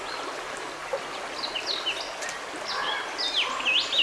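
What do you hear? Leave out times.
Small river running over stones, a steady rushing of water.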